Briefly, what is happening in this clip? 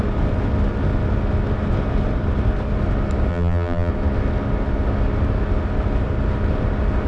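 Yamaha Niken GT's 847 cc three-cylinder engine pulling hard at speed.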